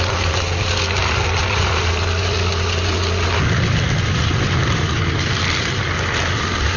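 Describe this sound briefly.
Petrol brush cutter engine running steadily as its head cuts through grass and weeds.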